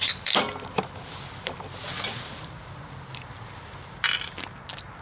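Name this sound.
pistachio shells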